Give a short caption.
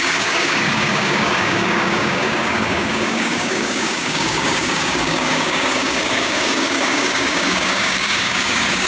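Electric model trains running round a layout: a steady whirr and rattle of small motors and wheels on the track. It swells and fades several times as the trains pass.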